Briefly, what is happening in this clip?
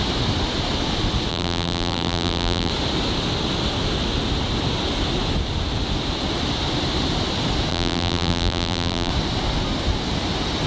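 Purwa Falls in heavy flood, a great volume of muddy water plunging over the cliff into the gorge with a loud, steady rush of noise.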